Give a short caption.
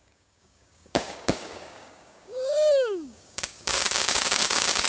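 Ground fountain firework crackling faintly.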